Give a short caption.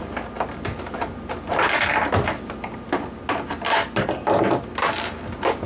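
Plastic clips of a PlayStation 3's top casing clicking and snapping as the cover is pried off, with scraping and rattling of the plastic shell in between.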